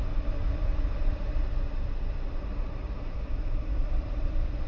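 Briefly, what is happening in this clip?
A steady, low rumbling drone with faint held tones above it, an eerie horror-style soundtrack.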